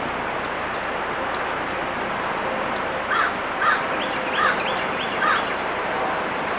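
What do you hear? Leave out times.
Crows cawing in two runs of about four caws each, over a steady background hiss, with faint high chirps.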